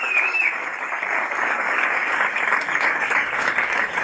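A small crowd of spectators applauding: steady, dense clapping of many hands.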